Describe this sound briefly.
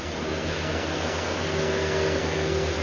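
New Holland L218 skid steer's diesel engine running steadily while it works the shed floor. A few short, high beeps sound over it.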